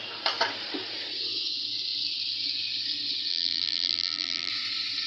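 A sharp metal clink of an aluminium lid at the start and a couple of lighter knocks, then chicken curry sizzling steadily in a metal pan.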